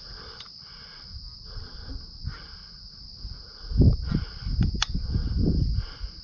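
Canada geese honking repeatedly at a distance. From about halfway there is a louder low rumble and thumping on the microphone.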